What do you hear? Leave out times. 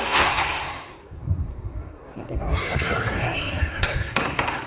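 Plates and stainless steel pots clinking and knocking as they are handled in and around a dishwasher's rack.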